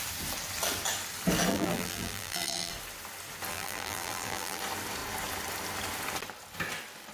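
Pasta sauce sizzling in a frying pan on a gas hob as the pan is tossed with the tagliatelle and freshly added spinach. There are two louder bursts about one and a half and two and a half seconds in, then a steady sizzle that softens near the end.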